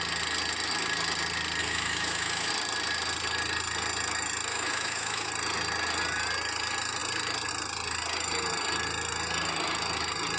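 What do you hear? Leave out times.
Borewell drilling rig running: a steady, loud engine drone with a slow low throb.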